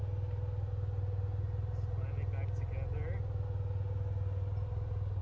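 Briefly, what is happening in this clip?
Toyota MR2 turbo's gen 4 3S-GTE turbocharged four-cylinder idling steadily through an aftermarket cat-back exhaust, a loud, even low hum.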